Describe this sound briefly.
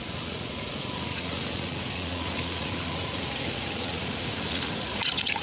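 Shallow water trickling and lapping at a muddy bank.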